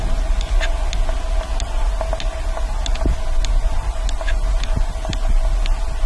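Footsteps on pavement at a steady walking pace, sharp ticks a little under two a second, over a faint steady hum of the street.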